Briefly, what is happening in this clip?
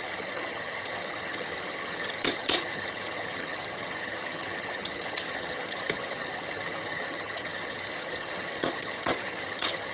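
Night insects chirping in a steady, continuous high chorus. Sharp clicks are scattered through it.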